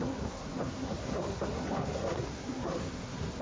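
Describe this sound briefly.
Pole-and-line skipjack fishing boat under way: a steady engine and machinery hum with rushing water and wind on the microphone, broken by frequent irregular knocks and splashes.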